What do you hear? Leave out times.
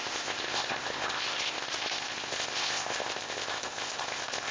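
Steady rush of muddy floodwater running across a flooded road, full of small splashes.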